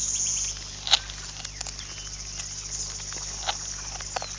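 A steady, high-pitched chorus of trilling insects, with a few short sharp clicks over it; the loudest comes about a second in.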